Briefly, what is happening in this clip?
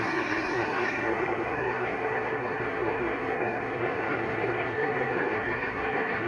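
DCC sound decoder running a Class 68 diesel engine sound file through an EM2 speaker in a model locomotive, with a steady engine note throughout.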